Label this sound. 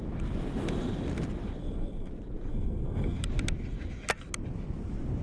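wind noise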